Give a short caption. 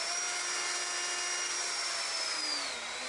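Handheld electric wood router running at full speed, cutting into MDF board with a loud, high whine.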